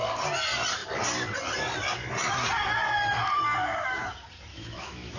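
Backyard chickens clucking and calling, a busy run of calls that eases off about four seconds in.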